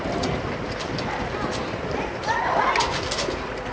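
A short bird call, a few quick wavering notes about two and a half seconds in, over a steady background hiss.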